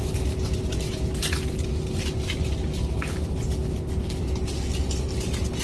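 Autumn leaves falling from a tree: scattered light ticks and patter, several a second at irregular spacing, over a low steady rumble and a faint steady hum.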